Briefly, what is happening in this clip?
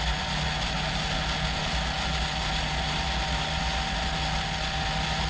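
Caterham Seven's 2.3-litre Ford Duratec four-cylinder running at full throttle in a race. The engine note climbs slowly through the revs.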